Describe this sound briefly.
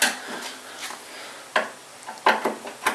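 A screwdriver working the screws out of a riding mower's sheet-metal panel: a string of sharp, irregular metal clicks and clinks.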